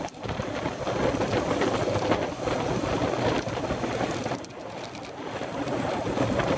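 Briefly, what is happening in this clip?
Wind and road noise from a road bike ridden at speed in a group, rushing over a handlebar-mounted camera's microphone. The noise swells and dips unevenly, with brief lulls.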